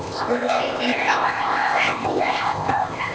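Many children's voices chattering and calling out over one another as they play together.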